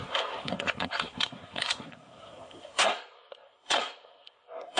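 Three 9mm pistol shots from a Tanfoglio Stock 2 Xtreme, about a second apart, starting about three seconds in. Before them come quieter clicks and scuffs of movement.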